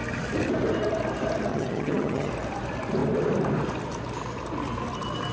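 A thin stream of water from a touchless bottle-filling station pouring steadily into a stainless steel water bottle.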